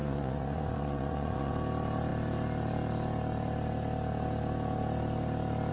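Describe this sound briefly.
A boat's engine running steadily at cruising speed, a constant low drone with several steady tones above it, as the boat motors along at about five knots.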